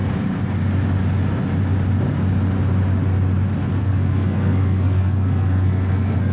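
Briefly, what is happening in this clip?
Light aircraft engine at takeoff power during the takeoff roll and initial climb, heard from inside the cabin as a loud, steady low drone with airflow noise.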